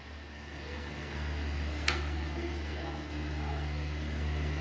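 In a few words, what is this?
machine hum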